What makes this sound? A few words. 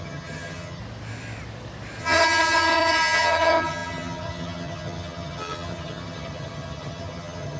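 train horn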